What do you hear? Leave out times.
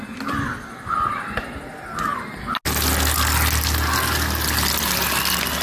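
Water pouring out of a clay pot into a plastic colander as soaked jackfruit strips are drained.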